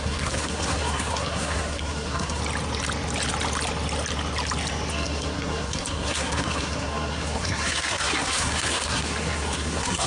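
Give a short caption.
Rain and water splashing and rushing past a ship's bow, swelling and fading several times.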